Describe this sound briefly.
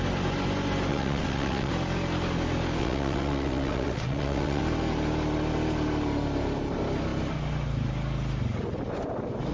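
Off-road vehicle engine running hard across sand.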